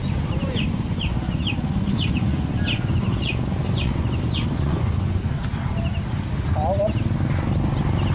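Low, steady rumbling outdoor noise under a bird's short, quick falling chirps, about two a second for the first five seconds. A brief wavering call comes about seven seconds in.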